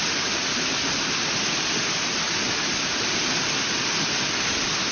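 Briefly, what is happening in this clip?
The Burgbach waterfall, a tall narrow fall, rushing steadily: an even, unbroken hiss of falling water.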